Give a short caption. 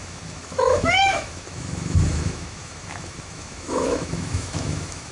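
Young Bengal kittens mewing.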